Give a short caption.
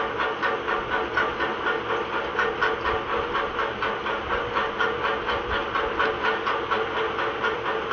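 Tailor's scissors cutting through cotton lining cloth in quick, regular snips, faint over a steady background hum.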